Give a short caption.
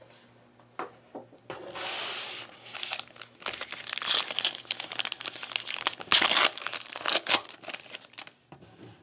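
Crinkling and rustling of trading-card pack wrappers as the packs are handled and stacked.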